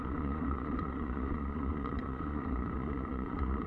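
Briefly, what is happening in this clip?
Steady rumbling noise of a mountain bike being ridden along a path.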